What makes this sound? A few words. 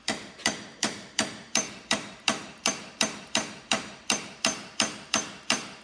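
hammer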